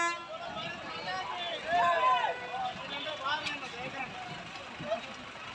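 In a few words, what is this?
vehicle horn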